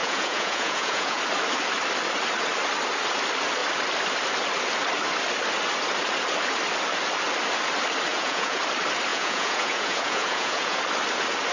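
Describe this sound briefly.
Running water from a nature-sounds recording: a steady, even rush, unchanging, with no other sound standing out.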